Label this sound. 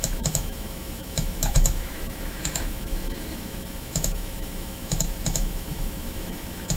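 computer mouse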